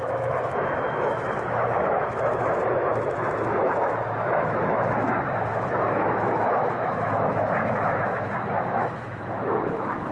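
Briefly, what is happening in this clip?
A formation of three P-51 Mustangs and an F-22 Raptor flying past.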